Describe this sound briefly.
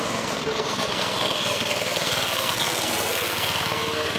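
Predator 212 single-cylinder four-stroke engine of a wooden go-kart running under throttle as the kart drives, its pitch rising and falling a little. The engine still has its speed governor.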